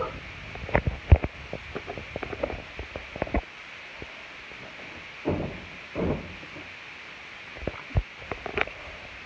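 A child tumbling and flipping on a bed: soft thumps of her body landing on the mattress and bedding rustling, the sharpest thump about one and a half seconds in and a few more near the end.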